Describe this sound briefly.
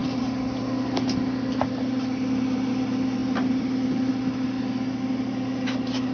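Steady electrical hum of a Craftsman 110-volt welder switched on and idling, with a few light clicks over it.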